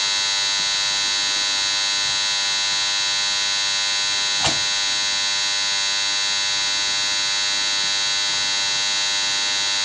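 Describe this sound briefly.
Steady electrical hum and high whine, with a few light clicks as metal engine parts are handled.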